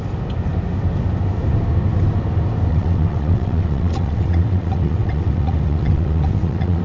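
Car interior while driving: a steady low rumble of engine and road noise.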